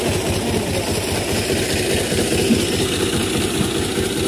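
Fiat 480 tractor's three-cylinder diesel engine running steadily with an even, rapid firing beat while it drives a water pump.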